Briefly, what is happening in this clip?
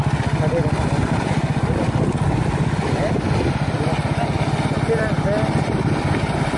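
Small motorcycle engine running steadily at low speed, with an even pulsing throb.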